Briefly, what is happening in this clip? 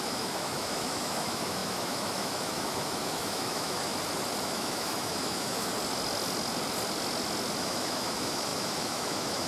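Steady rush of water spilling over a small stone check dam on a mountain stream, with a constant thin high-pitched whine above it.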